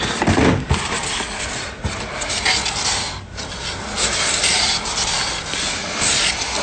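A cardboard toy box set down on a table with a knock about half a second in, then fingers scraping and rubbing at the cardboard as the box is handled and opened.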